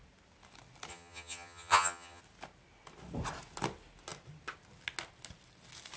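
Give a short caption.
Plastic cling film crackling and snapping as it is torn from the roll and pressed down around the rim of a glass bowl. The noise comes in irregular crinkles and clicks.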